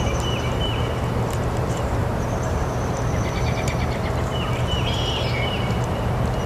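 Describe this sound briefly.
Songbirds singing thin, high whistled and trilled phrases in three short spells, over a steady low outdoor background hum.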